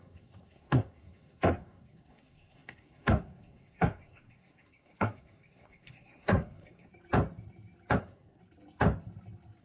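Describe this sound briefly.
Cleaver chopping raw poultry on a thick wooden chopping block.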